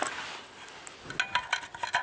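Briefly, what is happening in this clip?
A cardboard box of .223 cartridges being opened and rustled.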